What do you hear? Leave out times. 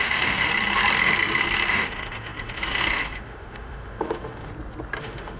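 Hand-crank boat trailer winch being cranked.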